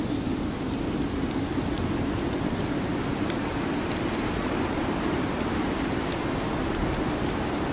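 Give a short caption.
Steady winter-storm ambience: an even rushing hiss with scattered faint ticks.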